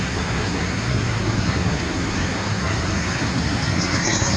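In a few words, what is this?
bird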